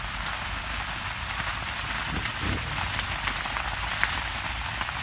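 Burning sugarcane field crackling, a dense steady hiss of many small pops that sounds like rain, with a low rumble of wind on the microphone.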